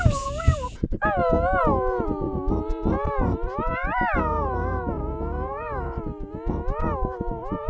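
Multi-tracked a cappella voices singing a wordless progressive-metal line that slides continuously up and down in pitch, over a low vocal rhythm pulsing underneath.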